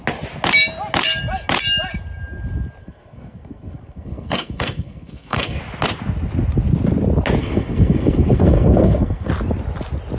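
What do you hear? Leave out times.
Gunfire on a three-gun match stage.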